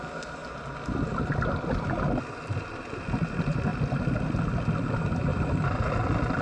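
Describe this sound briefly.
Underwater sound of a scuba dive.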